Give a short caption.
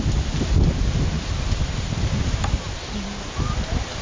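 Wind buffeting the camera microphone in uneven gusts.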